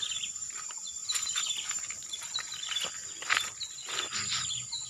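Footsteps on a dirt path, with short bird chirps and a steady high insect whine behind them.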